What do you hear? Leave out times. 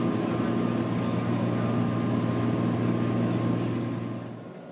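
A 134-foot catamaran running at speed, heard from its open aft deck: a loud steady drone of its engines and rushing wake, with a strong low hum and a thin high whine.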